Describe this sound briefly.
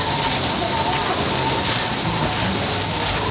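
Insects droning in a steady, high-pitched chorus.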